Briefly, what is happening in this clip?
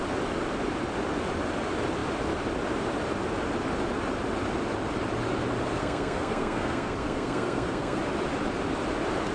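Steady rush of river water pouring over a low weir.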